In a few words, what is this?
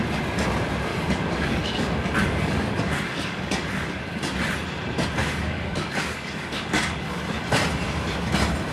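freight train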